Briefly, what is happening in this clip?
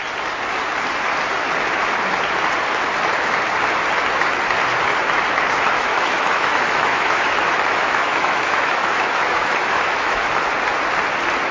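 Audience applauding.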